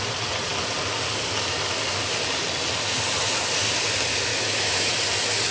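Rice wine poured into hot oil in a wok around a fried whole red snapper, giving a steady sizzling hiss that grows brighter and a little louder from about halfway through, over a steady low hum.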